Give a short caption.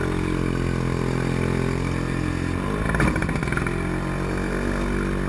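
The Villiers 9E single-cylinder two-stroke engine of a Pengor Penguin amphibious ATV running.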